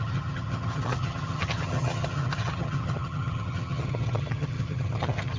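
A vehicle engine idling: a low hum that holds steady throughout, with a few faint ticks over it.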